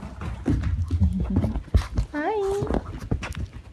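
Rumbling handling noise and scattered clicks from a handheld phone being carried and moved, with one short high call that rises and then holds about two and a half seconds in.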